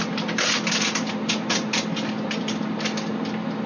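Contents of a bag poured into a rice cooker's inner pot: a patter of small clicks, densest in the first second, then scattered. Underneath is the steady hum of an air fryer running.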